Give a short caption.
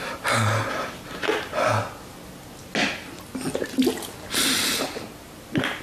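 A man's gasping, heavy breaths and sniffs as his mouth burns from extremely spicy fire noodles, with sharp lip smacks and a few short low groans.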